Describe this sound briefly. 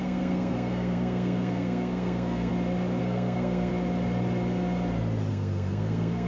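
Engine of a compact loader running steadily while its scraper blade pushes manure along the barn alley.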